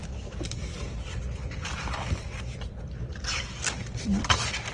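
Paper pages and pockets of a handmade journal rustling and scraping as they are handled and turned, in a few short bursts over a low hum.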